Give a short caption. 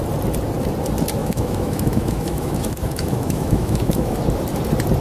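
Wood fire crackling in a fireplace, with many small sharp pops over a steady low rumble.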